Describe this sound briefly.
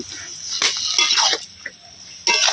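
A metal spatula stirring spinach and potatoes in a metal kadai, clinking and scraping against the pan several times over a steady sizzle from the cooking greens.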